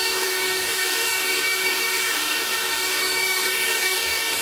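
Bitmain Antminer S17e ASIC miner's cooling fans running at high speed while it hashes: a steady rush of air with several steady whining tones over it.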